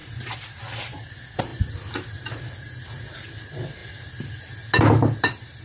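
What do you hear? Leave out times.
Spatula and metal spoon stirring thick, wet grated-cassava batter in a glass bowl.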